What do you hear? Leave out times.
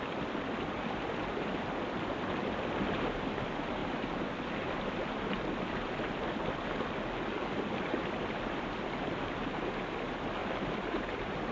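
Steady, even rushing hiss that does not change, with no distinct clicks, calls or other events standing out.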